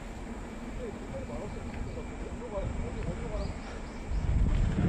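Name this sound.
wind noise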